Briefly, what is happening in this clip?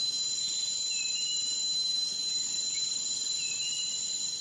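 A steady, high insect chorus trilling without a break.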